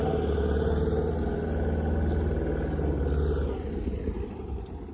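Outboard motor of a small wooden balam boat running under way, a steady low engine drone that dies away about four seconds in.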